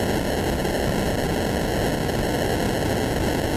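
Loud, harsh static-like noise from a heavily distorted, effects-processed audio track, starting abruptly and holding steady.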